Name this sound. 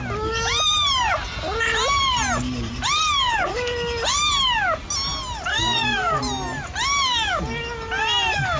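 cat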